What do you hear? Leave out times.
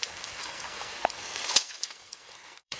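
Shallow forest stream trickling over rocks, with scattered sharp clicks and knocks of footsteps on stones and leaf litter.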